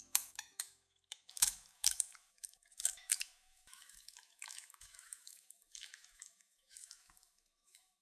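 Chicken breast pieces being stirred and folded through thick wet batter with a silicone spatula in a glass bowl: irregular sticky squelches and slaps, loudest and most frequent in the first few seconds, then fainter and sparser.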